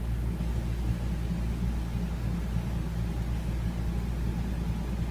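Steady low electrical hum with faint hiss, and no distinct events such as dice or clicks.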